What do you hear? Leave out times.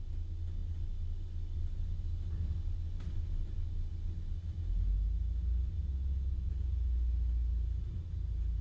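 Riding inside a moving bus: steady low rumble of the engine and road. A few brief knocks and rattles come through.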